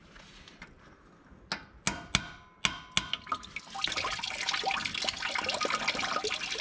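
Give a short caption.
A few sharp metal taps of a punch against a freeze plug in a tractor engine block.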